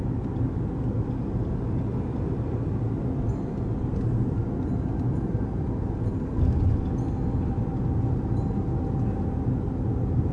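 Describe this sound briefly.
Road and engine noise of a Honda car heard from inside the cabin while it drives along a town road: a steady low rumble.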